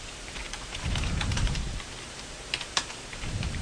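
Typing on a computer keyboard: a quick, uneven run of light key clicks as a line of code is typed, with a low rumble about a second in.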